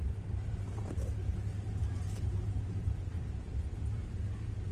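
Steady low rumble of road traffic and cars around a gas station, with a couple of faint brief ticks about a second in and again about two and a half seconds in.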